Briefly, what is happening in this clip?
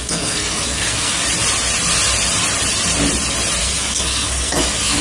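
Onion paste frying in oil in a metal wok, with tomato paste just added, sizzling steadily while a metal spatula stirs it. The spatula taps and scrapes against the pan now and then.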